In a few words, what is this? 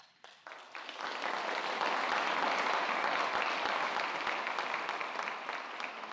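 audience applause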